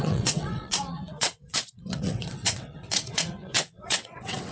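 Hammer striking a nail held in vise-grip pliers to drive the rivets out of a spin-dryer motor's aluminium end housing: a run of about ten sharp metal taps, two to three a second, with a short pause about two seconds in.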